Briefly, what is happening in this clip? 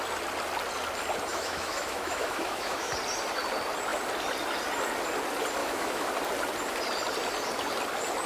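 Forest stream rushing over boulders in small cascades: a steady, even rush of water.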